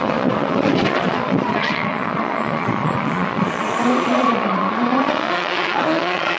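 Car spinning doughnuts, its engine revving up and down with tyres screeching in surges, loudest in the second half as the revs climb and hold.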